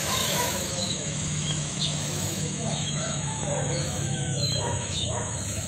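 A rooster crowing faintly, over a low steady hum.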